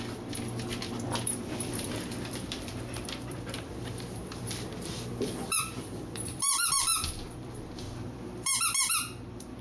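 Rubber squeaky dog toy squeezed: a single squeak, then two quick bursts of rapid squeaks in the second half.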